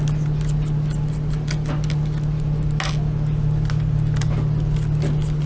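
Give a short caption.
Steady low hum with scattered small clicks and scrapes of a screwdriver and screws being worked out of a plastic laptop bottom cover.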